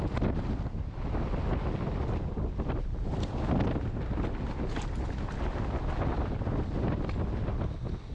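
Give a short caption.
Strong, gusty mountain wind buffeting the microphone: a loud, continuous rumble that swells and dips with the gusts. The wind is strong enough to threaten to knock a hiker off his feet.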